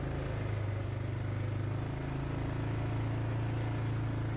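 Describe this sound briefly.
ATV engine running steadily while the quad rides along at a constant cruising pace, a continuous low drone with little change in speed.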